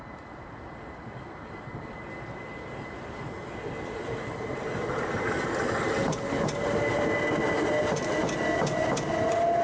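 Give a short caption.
Electric multiple-unit trains passing at close range over points: wheels clattering over rail joints and crossings, with an electric traction motor whine rising steadily in pitch as one train accelerates.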